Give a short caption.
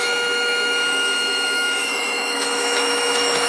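Powermatic cabinet table saw running with a steady whine, along with the shop dust collector. It rips 3/4-inch particle board, and the cutting noise swells and fades as the board is fed through the blade.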